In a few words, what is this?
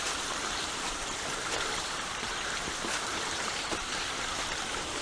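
footsteps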